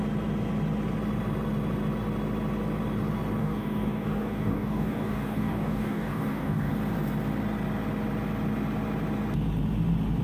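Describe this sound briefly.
John Deere 75D hydraulic excavator's diesel engine idling steadily.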